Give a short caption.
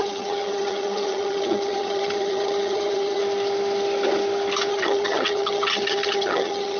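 Needlefish shallow-frying in a pan of oil, a steady sizzle under a constant humming tone.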